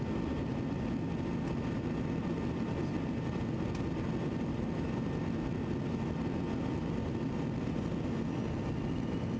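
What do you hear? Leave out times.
Cabin noise inside a McDonnell Douglas MD-80-series jet airliner on approach.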